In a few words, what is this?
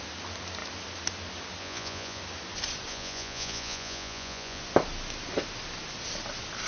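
washi tape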